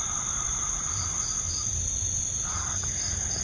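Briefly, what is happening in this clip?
Night insects: a steady high-pitched insect drone with crickets chirping in short repeated groups.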